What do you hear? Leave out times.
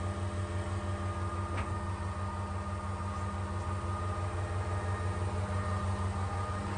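Komatsu HD405-7 dump truck's six-cylinder diesel engine idling steadily.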